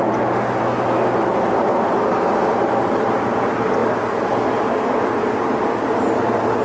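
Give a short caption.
Steady distant engine drone with a low hum, holding a fairly even level throughout.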